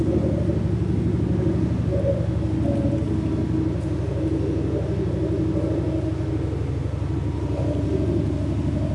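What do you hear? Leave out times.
A steady low hum and rumble with a wavering murmur above it.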